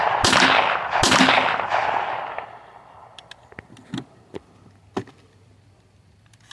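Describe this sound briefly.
Handgun fired in two rapid strings of about eight shots each.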